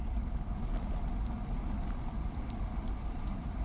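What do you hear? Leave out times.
Steady low rumble of wind on the camera microphone and tyre noise while riding an early-1970s Peugeot UJ-10 ten-speed road bicycle, with a few short sharp clicks.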